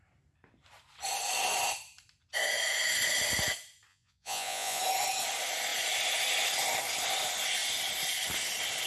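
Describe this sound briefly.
Compressed-air blow gun blasting into an engine block's head bolt holes to clear out loosened gunk and thread debris.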